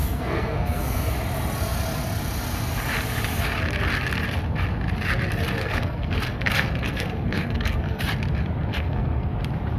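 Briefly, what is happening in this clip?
Kittens eating dry kibble.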